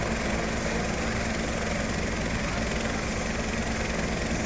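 Air ambulance helicopter running on the helipad: a steady engine and rotor noise with a fast low beat from the rotor blades.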